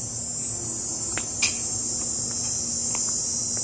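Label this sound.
insects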